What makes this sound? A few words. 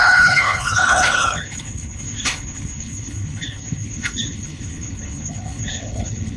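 bird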